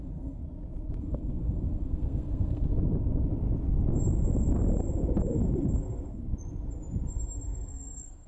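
Motorhome driving slowly on town streets, its engine and road noise a steady low rumble. A high, thin brake squeal sets in about halfway through and runs for some four seconds as the vehicle slows toward a stop.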